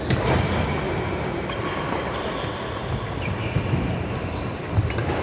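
Badminton play in a large indoor hall: a few sharp racket strikes on the shuttlecock and short high squeaks of shoes on the wooden court, over a steady din of the hall with other games going on.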